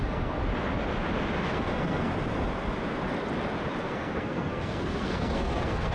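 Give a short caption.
Sea waves washing onto the beach, with wind buffeting the microphone.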